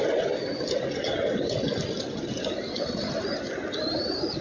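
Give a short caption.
Outdoor nest-camera audio: a steady low rushing noise.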